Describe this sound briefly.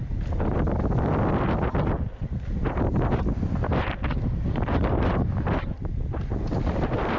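Loud wind buffeting a helmet camera's microphone as a mountain bike descends a dirt and gravel trail at speed, with the rush of riding noise rising and falling and dipping briefly a few times.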